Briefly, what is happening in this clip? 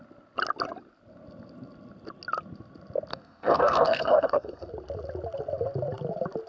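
Underwater water noise: irregular bursts of bubbling and gurgling.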